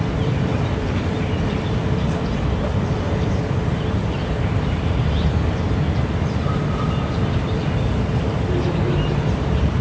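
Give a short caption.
Steady outdoor background noise: a low rumble with a faint steady hum and a few faint, short high chirps.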